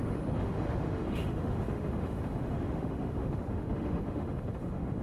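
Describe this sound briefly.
Heavy wind rush on the microphone of a moving ride.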